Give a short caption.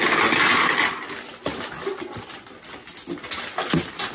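Gift wrapping paper being torn and crumpled off a boxed present.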